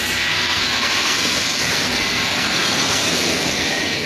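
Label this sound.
passenger train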